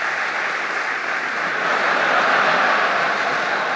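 Audience applauding, growing a little louder midway and then easing off.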